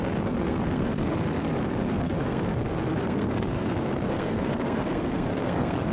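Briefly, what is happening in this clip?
Strong wind buffeting the microphone under a tornado's rotating cloud: a loud, steady rush without pause.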